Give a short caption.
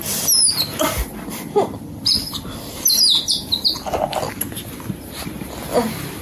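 Otters giving short, high-pitched squeaky chirps.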